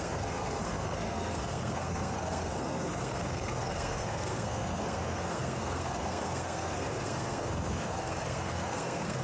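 Firefighting rescue helicopter hovering close overhead, its rotor and turbine engine running steadily and loudly with a low pulsing beat from the rotor.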